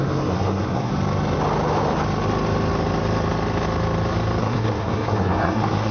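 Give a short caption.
Motorcycle engine running at a steady cruising pace while riding, with wind noise over it.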